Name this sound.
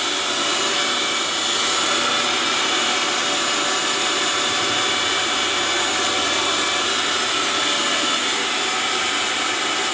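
blender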